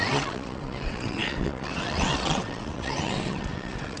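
Traxxas X-Maxx 8S electric RC truck driving off across loose beach sand on paddle tires, throwing up sand. It is a noisy sound with no clear motor note, swelling a few times through the middle.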